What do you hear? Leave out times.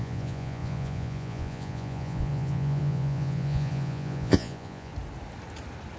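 Wind and rain with a steady hiss. Under it a low steady hum grows louder.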